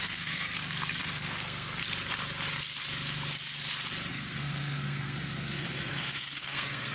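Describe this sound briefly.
Generator engine running steadily, a low continuous hum, with patches of higher hiss coming and going over it.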